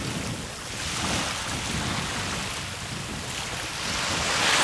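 Wind buffeting the microphone over the wash of surf on a sandy beach. Near the end a louder hiss swells up.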